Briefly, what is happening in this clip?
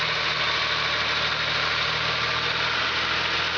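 A 1969 Rayes Commander 1200 tractor's Cummins 378 V6 turbo diesel engine idling steadily.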